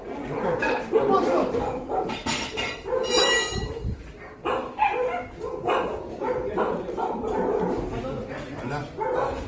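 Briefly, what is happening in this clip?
A dog barking repeatedly among men's voices and a called command.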